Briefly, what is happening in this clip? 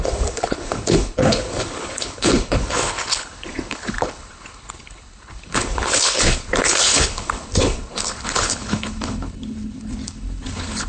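Blue slime mixed with foam beads being pressed, squeezed and stretched by hand, giving irregular sticky crackles, pops and crunches with short pauses.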